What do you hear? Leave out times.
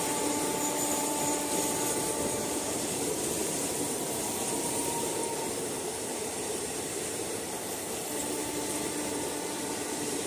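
Coaches of an express passenger train rushing past at high speed: a steady rush and clatter of wheels on rail.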